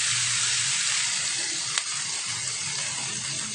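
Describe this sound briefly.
Diced zucchini and bell pepper hitting hot oil in a nonstick wok.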